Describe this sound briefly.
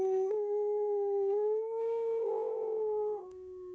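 Corgi howling.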